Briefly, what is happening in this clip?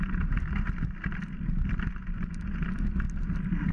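Mountain bike riding down a dirt forest singletrack: a steady loud rumble of tyres and air rushing past, with frequent small clicks and rattles from the rough trail.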